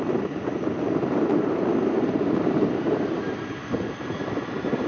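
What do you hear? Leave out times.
Boeing 747-400 freighter's four turbofan engines running at taxi power: a steady rushing rumble with a faint high whine.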